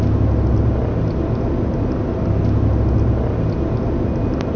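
A steady low rumble with a light hiss over it, starting abruptly, with a single sharp click about four and a half seconds in.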